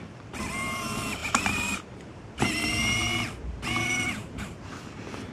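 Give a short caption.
Geared DC motor driving the laser-cut acrylic gears of a turret's tilt mechanism, whining in a series of short bursts as it is switched on and off by hand.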